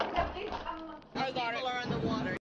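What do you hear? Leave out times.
Thunder from close lightning strikes.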